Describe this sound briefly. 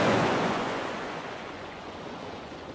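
Ocean surf.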